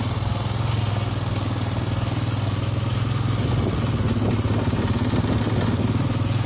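Farm motorbike engine running steadily at low speed close by, stopping near the end.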